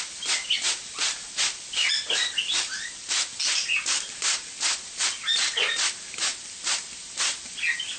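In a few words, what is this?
water mister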